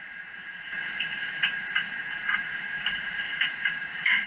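Light metal clicks and taps as a steel workpiece is handled and reseated in a machine vise: several scattered ticks, then one sharp knock about four seconds in, over a steady high-pitched hum.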